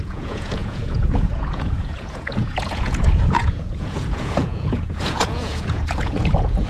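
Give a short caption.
Water splashing and lapping against a kayak hull, with wind rumbling on the microphone and a few brief splashes and knocks.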